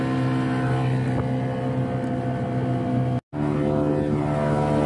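Boat engine running steadily at an even speed. The sound drops out for a moment about three and a half seconds in, then resumes at a slightly different pitch.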